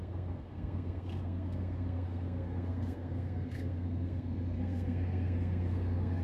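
A steady low machine hum over outdoor background noise, with a few faint clicks and one sharp knock near the end.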